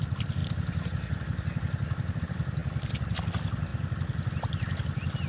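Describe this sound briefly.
A steady low engine drone with a fast flutter runs throughout.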